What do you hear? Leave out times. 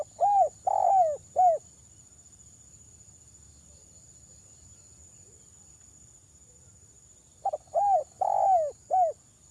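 Spotted dove (tekukur) cooing softly.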